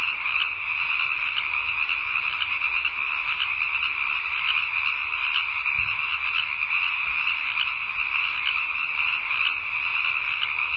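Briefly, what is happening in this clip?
A dense, steady night chorus of frogs, many overlapping calls trilling together without a break.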